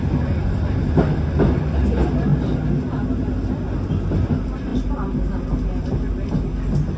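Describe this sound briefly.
Passenger train heard from inside the carriage.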